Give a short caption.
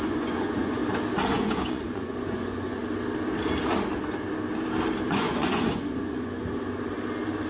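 CAT 320D hydraulic excavator's diesel engine running steadily under working load.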